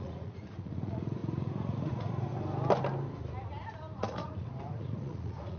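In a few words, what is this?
motorbike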